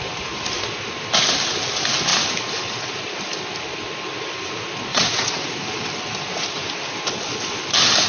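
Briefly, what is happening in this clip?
Hand hoes chopping into a dirt bank: about a dozen sharp strikes of the blades into soil and roots, irregularly spaced and some louder than others, over a steady background hiss.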